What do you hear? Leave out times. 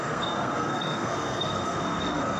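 Steady noise of a railway platform beside a standing passenger train, with a short high-pitched beep repeating rapidly and evenly.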